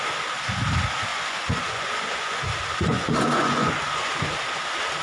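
Steady hiss with a faint high tone, broken by several dull low bumps and a louder rustle about three seconds in. This is typical of a phone being moved around by hand while recording.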